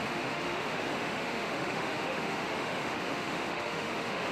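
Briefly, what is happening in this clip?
Small waterfall pouring over rock ledges into a creek pool.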